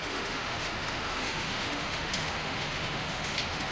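Steady hiss of rain falling, with a low hum underneath and a few faint ticks of drops.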